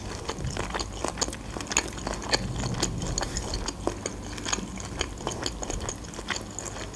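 A person chewing a mouthful of peeled shrimp with the mouth closed: many soft, irregular wet mouth clicks and smacks, with a sharper click near the end.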